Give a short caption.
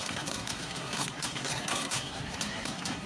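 Shopping cart rolling across a store floor, a steady rumble with frequent small rattles and clicks, over a steady low hum.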